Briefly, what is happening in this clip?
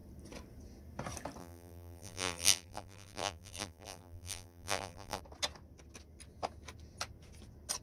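Sheet-metal parts of a rusty tin coffee grinder being handled and rubbed in a tray of water.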